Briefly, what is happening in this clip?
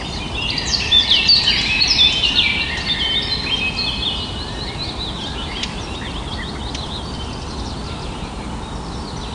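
Several small songbirds singing together, a busy overlapping run of high chirps and trills.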